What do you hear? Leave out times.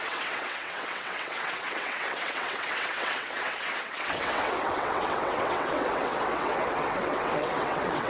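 Audience applauding steadily.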